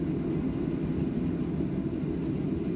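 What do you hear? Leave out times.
Steady cabin rumble inside a Boeing 737-700 airliner taxiing on the ground, its CFM56 turbofan engines running at low taxi power, heard from a rear seat behind the wing. Faint steady tones sit over the rumble.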